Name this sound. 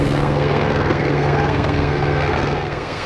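helicopter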